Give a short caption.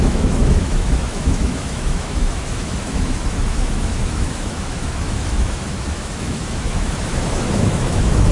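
Thunderstorm.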